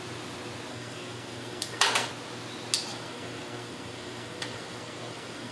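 Steady hum of a kitchen fan, with a few sharp clinks of metal tongs and a frying pan while beef and onions are served onto bowls; the loudest clinks come about two seconds in.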